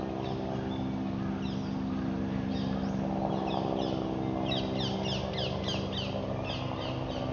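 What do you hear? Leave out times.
Outdoor city-park background: a steady low engine-like hum under faint distant voices.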